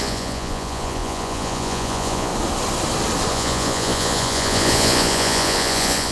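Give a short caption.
Ocean surf breaking on a sandy beach.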